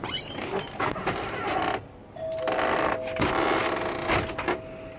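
A metal storm door's handle and latch clicking and rattling as it is pulled open, with several sharp knocks. A steady two-note hum starts a little past halfway and stops near the end.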